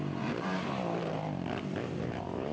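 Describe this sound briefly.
Single-cylinder four-stroke engine of a 2020 Yamaha YFZ450R sport quad, fitted with an aftermarket Rossier full exhaust, ridden hard. Its pitch rises and falls over and over with throttle and gear changes.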